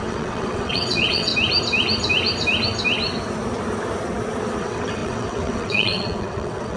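A mass of Italian honey bees buzzing in a steady hum over an open, crowded hive. About a second in comes a quick, even run of about seven high chirps, and a single chirp follows a few seconds later.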